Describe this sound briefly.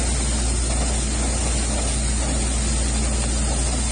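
Water-well drilling rig running as its compressed air blows muddy water and cuttings up out of the borehole around the drill rod, a steady gushing spray over the machine's hum.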